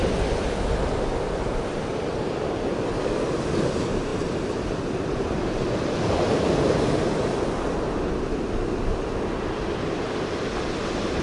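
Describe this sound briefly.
Sea surf breaking and washing over a pebble beach, the noise swelling and ebbing with each wave.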